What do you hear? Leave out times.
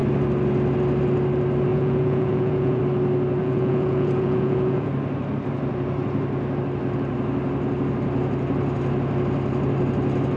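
Inside an MCI D4500CL coach cruising at highway speed: its Cummins ISM diesel drones steadily under road and tyre noise.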